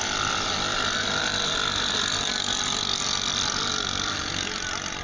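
Racing drag boat engines running at high revs, a steady high whine that swells to its loudest about halfway and then fades as the boats move off.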